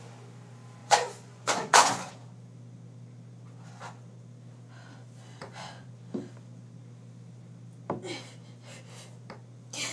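Objects being handled off-camera: three sharp knocks in the first two seconds, then scattered lighter clicks and bumps, over a steady low hum.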